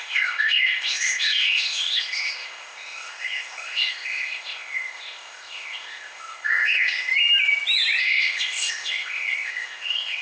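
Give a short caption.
Several small birds chirping and singing in short trills, in three busy clusters with quieter stretches between, over a faint steady hiss.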